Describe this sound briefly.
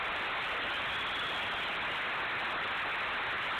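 The last acoustic guitar note fades out.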